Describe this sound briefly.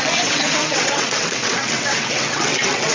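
Steady crackling sizzle of salt-cod batter fritters frying in a large pot of hot oil, under indistinct chatter of several voices.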